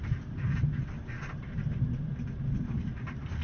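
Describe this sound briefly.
Passenger train running, heard from inside the carriage: a steady low rumble from the wheels and carriage, with light knocks here and there.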